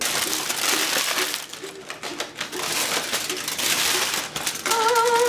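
Crumpled aluminium foil crinkling and crackling as a foil tent is lifted off a roasting pan and handled, with many small crackles. About four and a half seconds in, a voice hums a held note over the rustling.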